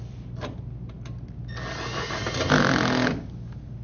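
Cordless drill driver running for about a second and a half, driving in the junction box cover screw. It is loudest just before it stops suddenly. A faint click comes about half a second in.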